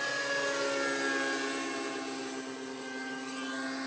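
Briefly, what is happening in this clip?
Radio-controlled MD 500 scale helicopter lifting off and flying away.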